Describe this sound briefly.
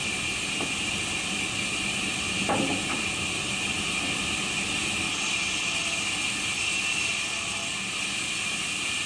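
Sawmill band saw running steadily as a worker feeds wood through it to rip it into planks: a continuous loud machine noise with a high whine that doesn't let up.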